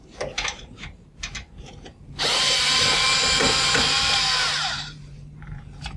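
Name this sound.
cordless screwdriver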